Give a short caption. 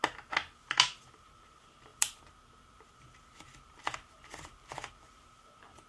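Irregular small clicks and taps of plastic and metal drill parts being fitted together by hand: the clutch collar and gear housing of a Makita DF458D cordless drill being reassembled. A few clicks early on.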